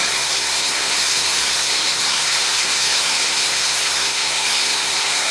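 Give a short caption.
Bosch GBH 2-24 D rotary hammer running loud and steady in hammer-drill mode, boring into monolithic concrete.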